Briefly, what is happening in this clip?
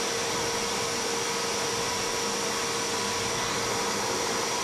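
CNC machine spindle running steadily at 6000 rpm while an indexable carbide-insert engraving tool cuts lettering 0.6 mm deep into acrylic, under a cold-air blast on the cut. The sound is a loud, even hiss with a few steady whining tones.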